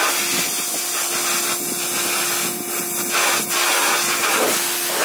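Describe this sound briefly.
Pressure washer lance jetting high-pressure water onto timber decking: a steady hiss of spray with a hum beneath.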